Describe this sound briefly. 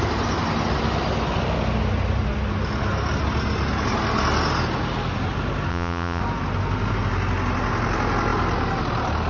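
A green John Deere tractor's diesel engine running steadily as the tractor drives slowly past close by.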